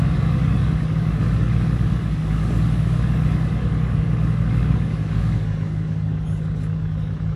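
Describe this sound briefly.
Bulldozer's diesel engine running steadily and loudly.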